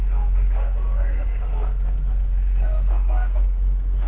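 A tugboat's engines running with a steady low drone, heard from inside the wheelhouse, with indistinct voices talking over it.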